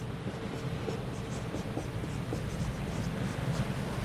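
Marker pen writing on a whiteboard: a run of short, irregular scratching strokes as figures are written.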